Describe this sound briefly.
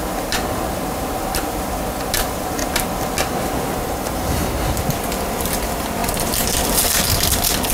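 A few light clicks of trading cards being handled.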